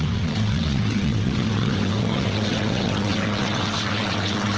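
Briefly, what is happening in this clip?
Twin radial piston engines of Douglas Dakotas running at high power as the aircraft roll past one after another on their grass take-off runs, a deep steady propeller drone.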